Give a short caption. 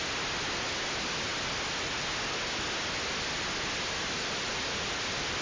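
Loud, steady hiss of radio static with no motor or wind sound in it, typical of the audio channel of an analog FPV video receiver recording on a DVR.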